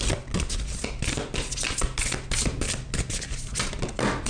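A deck of oracle cards being shuffled by hand: a quick, dense run of small clicks from the card edges.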